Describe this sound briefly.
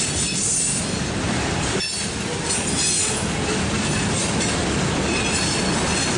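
Freight train cars (covered hoppers, tank cars and boxcars) rolling past at trackside: the steady noise of steel wheels on rail.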